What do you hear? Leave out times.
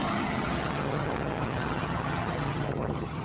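Road traffic running close by: steady noise of car tyres and engines, with a low engine hum under it.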